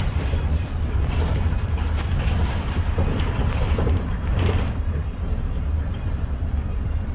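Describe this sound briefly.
Interior noise of a 2018 Daewoo NEW BS090 city bus on the move: the GL08P compressed-natural-gas engine's steady low rumble mixed with road and body noise inside the cabin.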